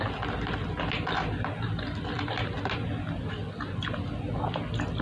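Close-up eating sounds: fried chicken being pulled apart by hand and chewed, heard as irregular soft clicks and smacks, most of them in the first three seconds.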